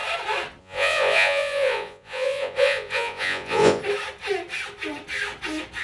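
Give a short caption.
Metal-on-metal screeching as the rear trunnion of a Classic Mini subframe is worked off its pin with a bar.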